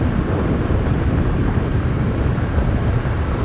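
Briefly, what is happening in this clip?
A vehicle driving along a gravel road, heard from a camera mounted outside it: steady wind rumble on the microphone over tyre and gravel noise.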